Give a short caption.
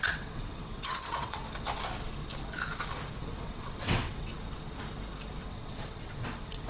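Crisp crunching and chewing of Calbee shrimp-flavoured puffed snack sticks, in several short bursts with pauses between bites.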